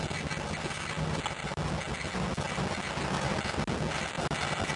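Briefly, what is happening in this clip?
Steady low rumble of road traffic.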